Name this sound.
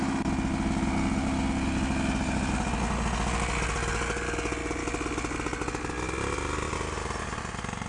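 buggy engine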